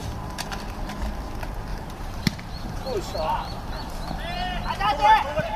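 A single sharp thud of an American football being punted, about two seconds in, over steady open-air background noise, followed by players' shouts and calls.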